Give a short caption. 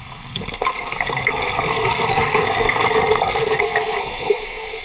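Scuba breathing heard underwater.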